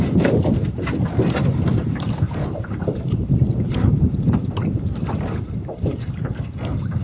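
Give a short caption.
Wind rumbling on the microphone over water lapping at an aluminum jon boat, with scattered sharp knocks and clicks as a trotline is pulled in and catfish are handled in the boat.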